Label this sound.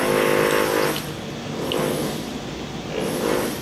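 power tool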